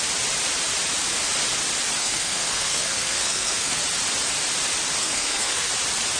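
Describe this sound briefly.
A loud, steady hiss like white noise, unchanging throughout, with no splashes, voices or other events standing out.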